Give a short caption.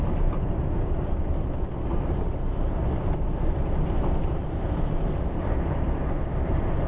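Vehicle's engine and tyres heard from inside the cab while driving over a rough, rutted desert dirt road: a steady, loud, low rumble.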